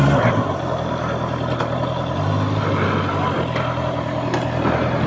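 Motorcycle engine running at low, steady revs, its pitch stepping up and down slightly a few times.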